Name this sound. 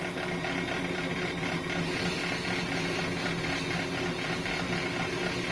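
brake lathe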